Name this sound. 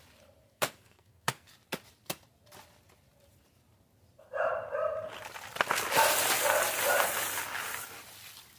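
compost pile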